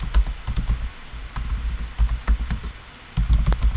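Typing on a computer keyboard: a quick, uneven run of key clicks as commands are entered, with a short lull about three seconds in.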